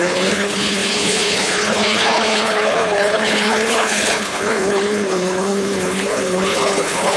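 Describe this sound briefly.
Several dirt-track race car engines running together, their revs rising and falling unevenly and overlapping, with no break.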